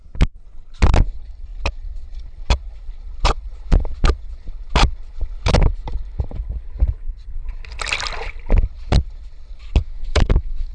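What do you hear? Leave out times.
River water sloshing and splashing close to the microphone as a person moves through it on a rope.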